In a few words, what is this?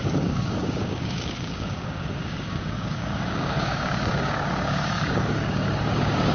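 aircraft engine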